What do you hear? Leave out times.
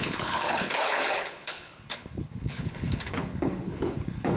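Plastic back cover of a JVC 21-inch CRT television being pulled off: scraping and knocking of hard plastic.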